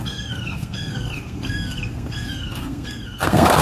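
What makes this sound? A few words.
bird, splashing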